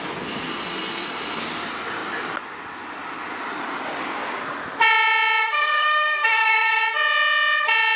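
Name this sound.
siren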